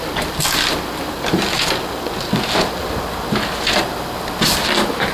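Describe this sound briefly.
Footsteps on a bare wooden staircase.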